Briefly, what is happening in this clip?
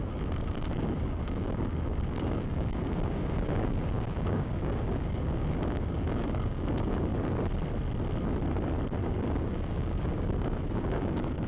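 Steady, loud wind buffeting on an action camera's microphone while riding a moving vehicle along a road, with vehicle and road noise rumbling underneath.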